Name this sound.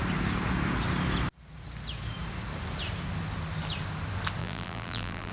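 bird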